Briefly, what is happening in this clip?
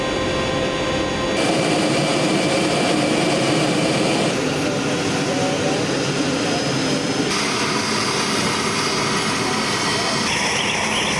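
AH-64 Apache attack helicopter running on the ground: steady noise from its twin turboshaft engines and turning rotors.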